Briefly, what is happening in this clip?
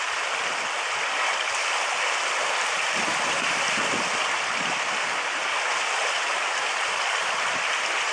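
Fast-flowing stream water rushing steadily.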